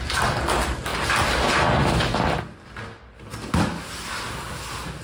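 A sliding, rustling noise for about two seconds, then a single sharp knock about a second later.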